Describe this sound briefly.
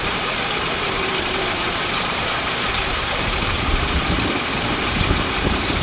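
Steady engine hum from distant traffic or aircraft, with wind buffeting the microphone in irregular low gusts.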